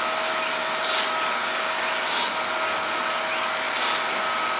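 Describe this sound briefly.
Surface grinder running with a steady whine.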